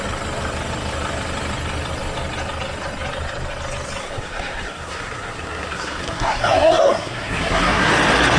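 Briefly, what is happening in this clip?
Engine of a Toyota Hilux 4x4 pickup running at low speed as it crawls over a log bridge.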